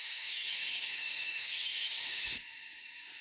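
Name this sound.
insects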